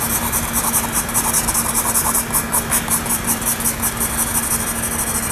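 Graphite pencil scratching faintly on drawing paper in quick, evenly repeated hatching strokes as tone is built up.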